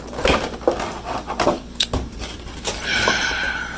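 Clear plastic insert of a Pokémon card box clicking and crinkling as fingers work at it to get the promo card out. There are a few sharp clicks in the first two seconds, then a longer rustle near the end.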